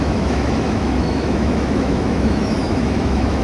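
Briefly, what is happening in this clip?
Steady machinery noise of a Tetra Pak carton line's end-of-line pallet conveyor and wrapping equipment: an even hum and hiss with no separate clanks or knocks.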